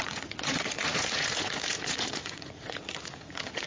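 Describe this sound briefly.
Plastic packaging crinkling and rustling with many irregular sharp crackles as it is handled and cut open with scissors.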